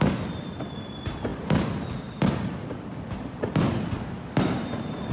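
Aerial firework shells bursting overhead in a steady volley: five loud sharp bangs, roughly one a second, each trailing off in a short rumble, with a few smaller pops between them.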